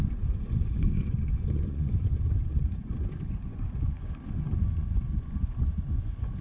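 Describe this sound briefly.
Wind buffeting a GoPro microphone over a low rumble from a Scott Voltage electric mountain bike rolling down a rough dirt trail, with scattered knocks and rattles from bumps.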